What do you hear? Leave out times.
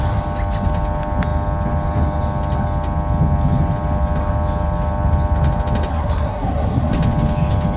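Running noise inside a moving passenger train: a steady low rumble with a constant multi-tone hum over it and occasional faint clicks.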